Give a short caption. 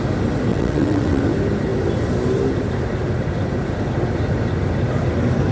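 Mercedes-Benz O500U city bus engine running steadily, heard from inside the cabin near the doors.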